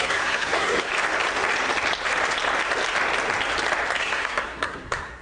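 Congregation applauding, a dense patter of many hands clapping that thins out about four and a half seconds in, with a few last single claps.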